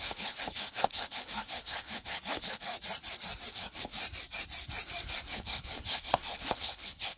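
Opinel No. 18 folding saw cutting through a log about 10–12 cm thick in quick, even back-and-forth strokes with a steady rasp. The saw goes through the wood without trouble.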